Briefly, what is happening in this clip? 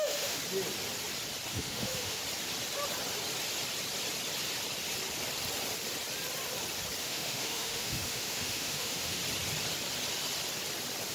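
Heavy rain pouring onto a street and hard surfaces, a steady dense hiss.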